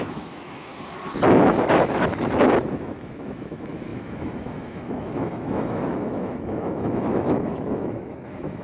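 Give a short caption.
Wind blowing across the microphone in gusts, rising and falling in strength.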